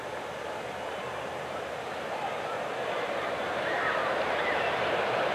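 Ballpark crowd noise: a steady hum of many voices with a few faint individual shouts, slowly swelling toward the end.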